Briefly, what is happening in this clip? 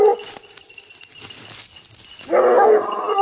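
A pack of bassets bleus (blue-ticked scent hounds) giving tongue on a scent.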